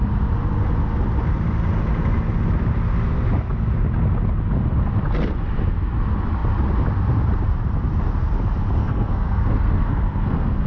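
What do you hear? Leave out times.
Vehicle driving at speed: a steady, loud rumble of wind and road noise on an on-board camera.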